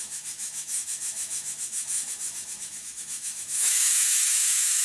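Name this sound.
pressure cooker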